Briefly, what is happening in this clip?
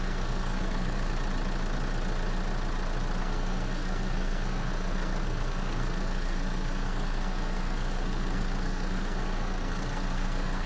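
Vauxhall Vectra 1.9 CDTi four-cylinder diesel engine idling steadily, with its new overrunning alternator pulley fitted.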